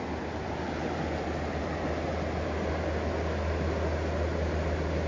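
Shallow mountain river running over a rocky riffle: a steady rushing of water.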